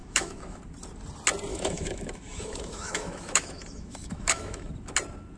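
Sharp clicks from a stick-type RC transmitter as its sticks are worked, about six of them at uneven spacing, which the owner calls a loud clicking. Underneath, the faint whine of the radio-controlled car's stock electric motor rises and falls as it drives on asphalt.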